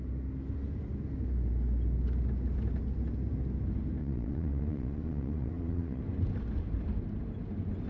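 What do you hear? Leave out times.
Car moving at road speed, heard from inside the cabin: a steady low rumble of tyres and road with the engine's hum, which rises in pitch a couple of times.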